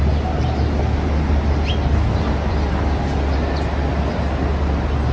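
City street ambience: a steady low rumble of traffic, with a few short, faint bird chirps, the clearest about two seconds in.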